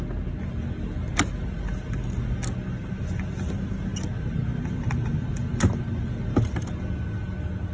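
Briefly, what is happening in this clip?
Scattered light clicks and taps of tools and a circuit board being handled on a workbench, over a steady low background hum.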